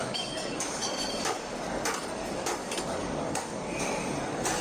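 Steel tumblers and plates knocking and clinking in a busy dining hall: repeated sharp knocks, some with a brief metallic ring in the first second or so, over a steady background din.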